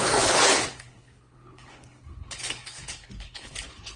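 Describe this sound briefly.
Green painter's tape being pulled off its roll and laid over glass.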